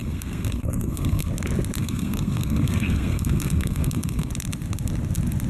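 Small twig campfire crackling, with many sharp pops scattered over a low steady rush of flame, as a wax-coated cotton torch burns in it.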